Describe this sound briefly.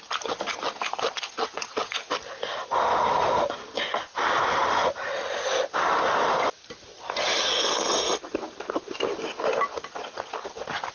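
A person eating instant ramen noodles: rapid wet chewing and lip-smacking clicks.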